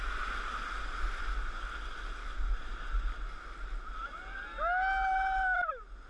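Whitewater rushing and churning around a kayak in the foam below a weir, with a steady low rumble of water and wind on the microphone. About four seconds in, a voice calls out in one long high note for just over a second, then the rush drops back.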